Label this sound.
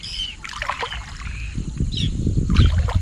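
water splashing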